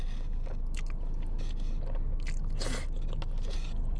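Close-miked eating: a mouthful of palabok rice noodles in sauce being slurped and chewed, with many short wet mouth clicks and one louder, longer noisy burst about three seconds in.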